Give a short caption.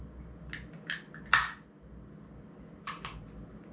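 About a dozen sharp clicks and snaps from a YC Onion Nut Q1 camera quick-release system being handled and worked, in short clusters.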